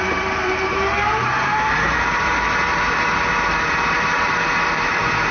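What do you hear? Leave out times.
Stand mixer's motor running while it kneads brioche dough, with a steady whine.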